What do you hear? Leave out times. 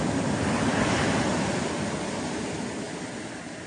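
Rough ocean surf breaking on a sandy beach.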